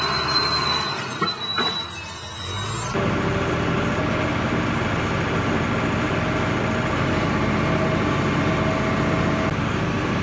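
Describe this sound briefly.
New Holland combine harvester running steadily, its engine and threshing machinery giving a constant hum of many tones.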